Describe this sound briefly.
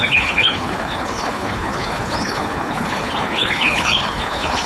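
Small birds chirping, short separate calls over and over, over a steady background hiss.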